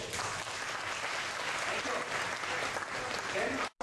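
Audience applauding, a steady clapping that cuts off suddenly near the end.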